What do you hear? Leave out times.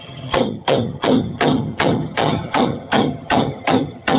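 Hammer tapping a pre-notched chromoly roll-cage dash bar into place.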